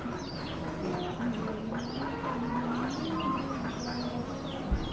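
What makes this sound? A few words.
birds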